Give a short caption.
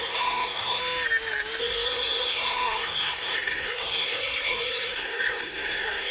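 Brushless drone motor spinning a 3D-printed cutting blade.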